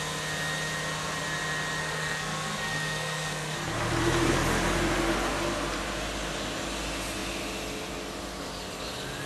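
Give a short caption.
A machine's motor running with a steady whine.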